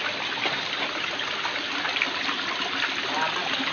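Shallow stream water trickling steadily over rocks, with small splashes and drips.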